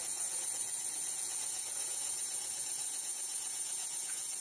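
Vertical cylinder boring machine running as its boring bar cuts inside an engine cylinder: a steady, unbroken machine noise with a strong high hiss.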